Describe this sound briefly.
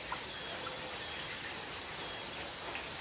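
Crickets chirping in a continuous, fast-pulsing trill held at one high pitch, with a thinner, higher hiss of more insects above it.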